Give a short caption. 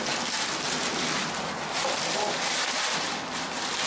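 Thin green plastic wrapping film crinkling and rustling in irregular bursts as it is pulled off a plastic fender flare.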